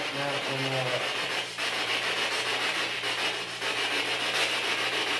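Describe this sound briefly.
Steady hiss with a low, steady hum beneath it.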